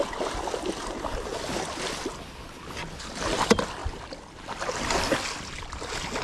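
Wind on the microphone and water washing against a boat hull, with one sharp click or knock about three seconds in.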